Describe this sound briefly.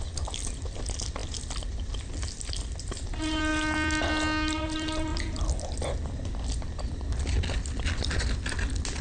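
Hand mixing rice with mashed-potato bharta and ghee on a steel plate: wet squelching with many small sharp clicks of fingers through the food.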